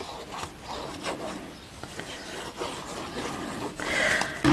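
Soft rustling and handling of a sheet of craft paper as liquid glue is squeezed onto it, then a short rustle as the paper is moved and two sharp knocks about half a second apart near the end, as the glue bottle is set down and the paper laid onto the card on a cutting mat.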